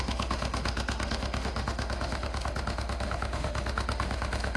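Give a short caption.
John Deere B two-cylinder tractor engine running steadily under load while a John Deere 14T square baler clatters as it picks up and packs corn stalks. The sound swells a little late on.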